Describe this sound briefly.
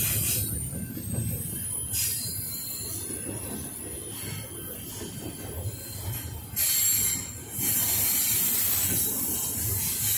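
Double-stack intermodal freight train rolling past.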